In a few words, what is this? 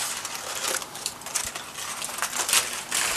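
aluminum foil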